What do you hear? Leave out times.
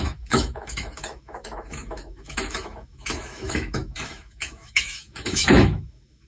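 A cat scrabbling and jumping against a closed door, claws scratching and paws knocking on it in a run of short irregular knocks and scrapes.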